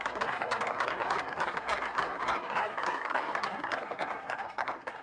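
Audience applauding, many hands clapping together in a dense, loud patter that dies away near the end.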